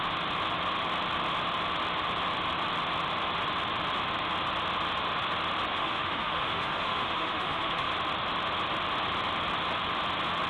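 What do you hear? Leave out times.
Moto Guzzi California's V-twin engine running at a steady cruising speed, heard from a bike-mounted camera under a loud, even rush of wind and road noise.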